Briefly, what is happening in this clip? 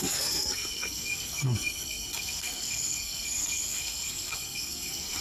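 Night chorus of crickets and other insects, a steady high-pitched trilling. Over it come three short, loud, low sounds that fall in pitch.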